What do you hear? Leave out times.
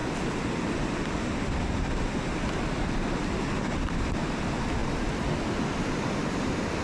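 Floodwater of a swollen river rushing steadily, an even wash of water noise.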